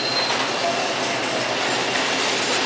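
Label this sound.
train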